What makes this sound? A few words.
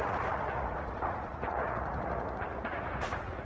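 airsoft gun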